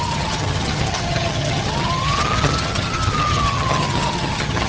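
A siren wailing: a single clean tone falls slowly, sweeps quickly back up about a third of the way through, then falls slowly again. Under it is a steady rushing noise.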